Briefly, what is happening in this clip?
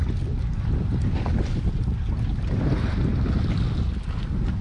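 Wind buffeting the camera microphone in a steady low rumble, over water sloshing against a boat's hull.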